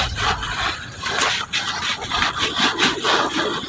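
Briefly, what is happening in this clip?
Hands sweeping and raking shelled corn kernels across a plastic tarp, spreading them thin to dry: a repeated rough rustling scrape of grain sliding over grain and tarp, in uneven strokes.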